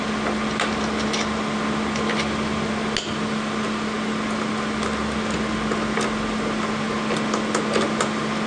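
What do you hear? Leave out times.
Irregular sharp clicks and metal clinks from a screwdriver and small steel parts being undone and set down, as the spring-loaded screws and brackets come off an IBM z9 processor module's copper cold plate. A steady hum runs under them throughout.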